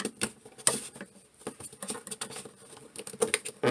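Irregular light clicks and taps of plastic DC Multiverse action figures being handled and posed on a tabletop, with a louder cluster of knocks near the end.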